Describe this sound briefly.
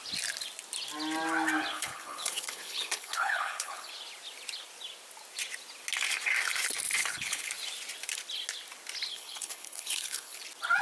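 Farmyard animals calling now and then in short cries that fall in pitch, over soft clicks of hands working eggs into flour in a plastic bowl.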